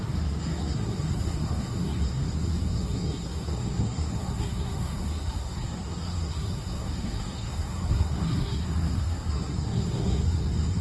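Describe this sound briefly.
Outdoor dusk ambience: insects chirring steadily and faintly over a low rumble.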